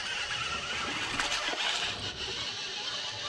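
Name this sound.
fishing reel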